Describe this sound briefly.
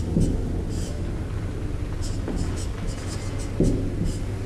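Marker pen writing on a whiteboard: a run of short, faint scratchy strokes over a steady low room hum.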